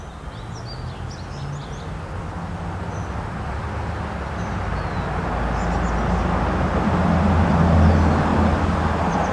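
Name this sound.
traffic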